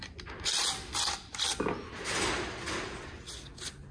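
Red plastic recoil starter from a Honda lawn mower being handled, its rope pulley turned by hand while the new pull cord is fitted. There are a few sharp plastic clicks and rattles in the first two seconds, then softer rubbing as the cord moves.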